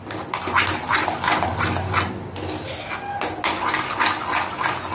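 Steel spoon scraping and clinking against a metal pan in a run of quick, irregular strokes while a thick flour-and-butter sauce is stirred.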